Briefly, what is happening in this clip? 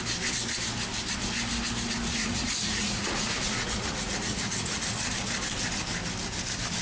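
Fingertips rubbing wet paper on a dried image transfer: a faint, steady, scratchy rubbing made of many quick strokes as the softened paper pulp rolls off the image.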